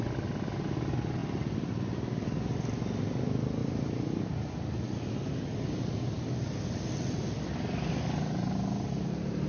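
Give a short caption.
Scooter and motorcycle engines running at low speed in slow, dense motorcycle traffic, with the rider's own Honda Beat scooter's small single-cylinder engine among them.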